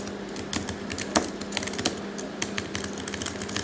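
Computer keyboard keys clicking irregularly as text is typed into a document, over a faint steady hum.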